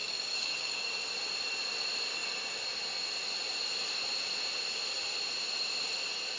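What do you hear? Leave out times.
F-4EJ Kai Phantom II's twin J79 turbojets idling on the ramp: a steady, high-pitched whine over a rushing noise, unchanging in pitch.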